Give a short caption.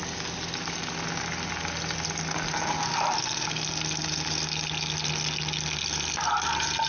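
Sockeye salmon fillets sizzling in a frying pan.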